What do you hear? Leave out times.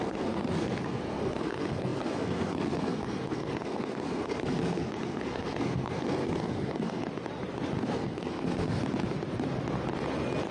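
Aerial firework shells bursting in rapid succession, many bangs close together and merging into a continuous din.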